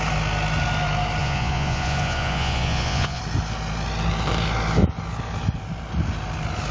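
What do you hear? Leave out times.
Fiat 766 tractor's diesel engine running steadily under load while it drives an Agram rotary mower through tall grass.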